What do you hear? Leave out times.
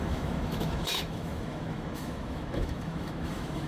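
Collapsible folding hand cart being folded up, its plastic and metal frame clicking and knocking as the joints fold.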